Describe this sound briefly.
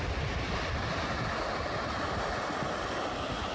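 Small waves breaking and washing up a sandy beach: a steady surf wash, with wind rumbling on the microphone underneath.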